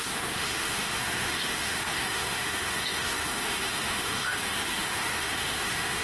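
Ducks calling softly on the water: a few short calls, one near the start, one about midway and one near the end, over low steady background noise.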